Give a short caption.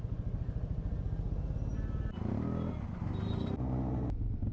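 Benelli TNT 300's parallel-twin engine revving hard again and again, its exhaust note rising and falling as it rides through traffic.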